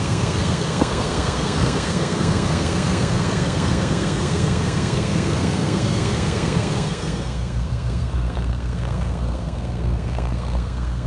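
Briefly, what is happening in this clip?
Radial engines and propellers of a B-17 Flying Fortress running loud as it taxis past.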